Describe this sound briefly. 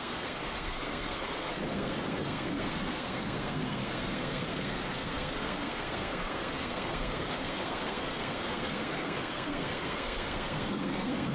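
Steady heavy rain with thunder rumbling low.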